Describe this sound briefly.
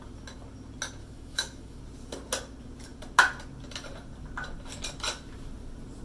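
Paintbrushes being handled in the easel tray: an irregular scatter of light clicks and clinks as wooden handles knock against each other and the holder.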